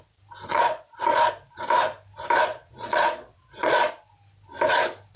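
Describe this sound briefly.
Kitchen knife slicing tomatoes on a wooden cutting board.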